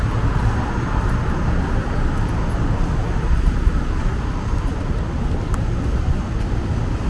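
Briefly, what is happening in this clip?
Street traffic at a city intersection.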